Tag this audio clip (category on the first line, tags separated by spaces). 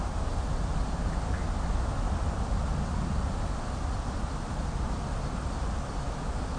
Soundscapes > Nature
data-to-sound Dendrophone sound-installation